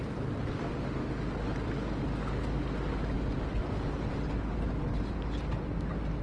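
Small motor tender's inboard engine running at low speed while manoeuvring alongside a pontoon: a steady low hum, with wind on the microphone.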